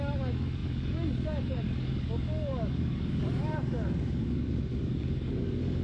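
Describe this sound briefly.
Motorcycle engine idling with a steady low hum, with muffled, unintelligible voices talking on and off over it.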